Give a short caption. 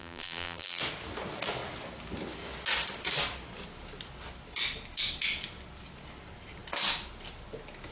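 All-weather tape being pulled off the roll in rasping strips and torn, with the plastic door vapor barrier crinkling and crackling as it is pressed flat. The sounds come as irregular sharp clicks and crackles with several longer rasps.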